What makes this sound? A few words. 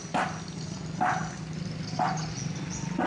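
footsteps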